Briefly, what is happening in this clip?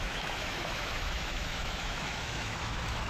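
Wind buffeting an action camera's microphone: an uneven low rumble under a steady hiss.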